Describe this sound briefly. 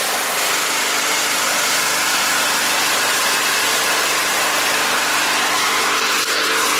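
High-pressure water jet hissing and spattering against a rice transplanter, over the steady hum of the pressure washer's motor.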